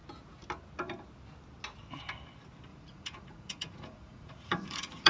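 Ratchet wrench clicking in short, uneven strokes as the top rear brake caliper carrier bolt on a VW GTI Mk5 is wound loose. The clicks are sparse at first, then come quicker and louder near the end.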